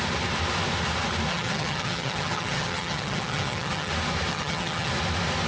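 Kitchen exhaust fan running steadily with a low hum.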